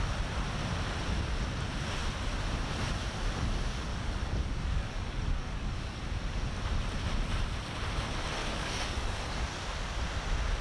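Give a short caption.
Wind buffeting the microphone over breaking waves and surf.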